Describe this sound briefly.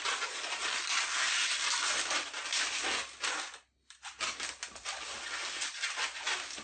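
Inflated latex modelling balloons being twisted and locked by hand: the rubber squeaks, rubs and crackles against itself.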